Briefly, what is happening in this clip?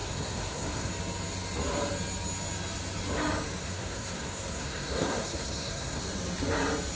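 Steam locomotive Sierra Railway No. 3, a 4-6-0 ten-wheeler, standing under steam.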